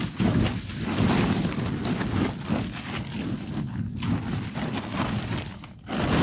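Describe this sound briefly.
A large tarp rustling and flapping as it is gathered up and shaken out, with dry fallen leaves crunching underfoot.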